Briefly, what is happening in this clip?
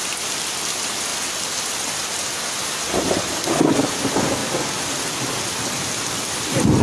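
Heavy typhoon rain hissing steadily, with two loud low rumbles.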